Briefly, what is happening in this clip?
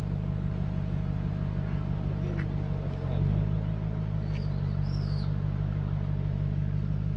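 BMW 6 Series with an aftermarket loud exhaust idling steadily at the tailpipes.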